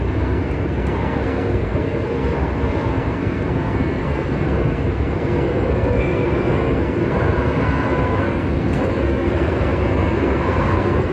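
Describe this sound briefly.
Class 334 electric multiple unit heard from inside the passenger saloon while running: a steady rumble of wheels and running gear with faint whining tones from the traction equipment that come and go and change pitch. It grows gradually louder.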